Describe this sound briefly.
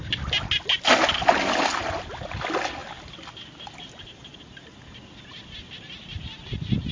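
Muddy pond water splashing and sloshing in irregular bursts, churned by someone wading waist-deep and groping along the bottom with their hands, with trickling between the splashes.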